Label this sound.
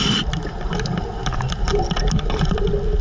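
diver breathing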